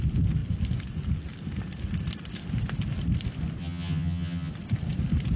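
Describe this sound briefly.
A brush pile of dead tree limbs burning, with scattered crackles and pops over a low, uneven rumble.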